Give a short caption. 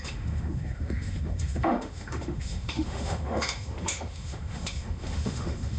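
Basset hound licking out a stainless steel pot, its tongue and muzzle clinking and knocking against the metal in irregular taps.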